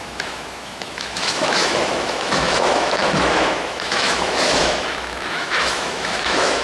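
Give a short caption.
A karateka performing a kata: bare feet stepping and sliding on foam mats, and a cotton karate uniform swishing with each technique, in short irregular bursts.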